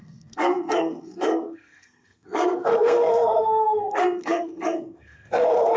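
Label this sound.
dog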